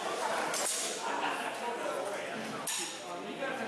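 Metal practice blades clashing, longsword against doble ginunting: two sharp clinks, about a second in and near the end, the second ringing briefly. Voices murmur in the background.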